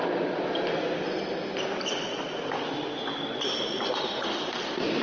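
Table tennis rally: the celluloid ball clicking off the bats and the table in quick, irregular strikes, starting about one and a half seconds in.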